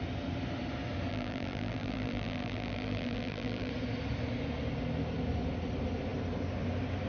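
Car wash tunnel machinery running: a steady low hum with an even hiss over it, heard from inside the car's cabin.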